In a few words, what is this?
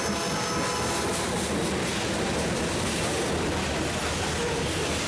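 freight train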